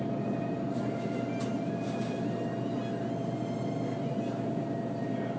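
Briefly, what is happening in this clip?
Steady machine hum and rushing noise with one constant whining tone, from the circulating machinery of a live-lobster holding tank.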